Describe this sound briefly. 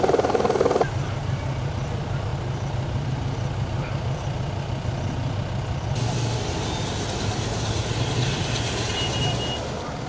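Helicopter rotor and engine noise, with a steady low beat in one stretch, and people's voices at times.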